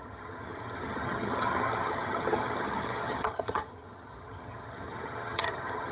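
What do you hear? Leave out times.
About a dozen scattered sharp metallic clinks and knocks from a ratchet and small loose bolts being handled while the solenoid is unbolted from a Delco starter motor.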